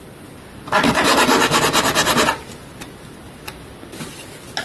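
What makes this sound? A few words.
file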